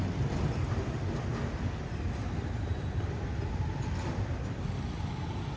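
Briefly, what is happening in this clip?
Busy road traffic: a steady rumble of engines and tyres.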